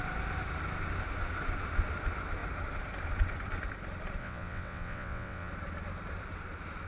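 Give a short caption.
Go-kart engine heard from on board the kart.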